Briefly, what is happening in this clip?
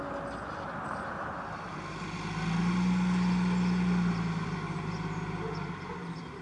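Diesel engine of an Iveco side-loader garbage truck driving along the street.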